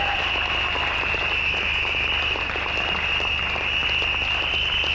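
Audience applauding steadily, dense clapping with no break, with a steady high-pitched whine running underneath.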